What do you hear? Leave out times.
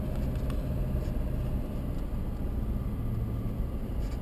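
Vehicle driving on a gravel road: a steady engine drone over a continuous rumble of tyres on gravel.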